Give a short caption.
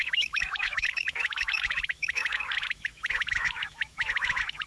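Quail calling: a dense run of rapidly repeated call notes from several birds.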